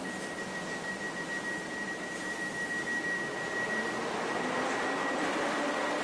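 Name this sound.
electric locomotive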